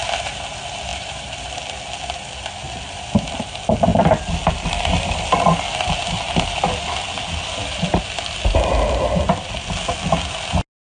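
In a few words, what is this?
frying onions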